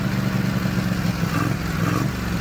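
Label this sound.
engine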